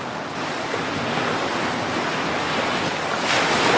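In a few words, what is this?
rushing noise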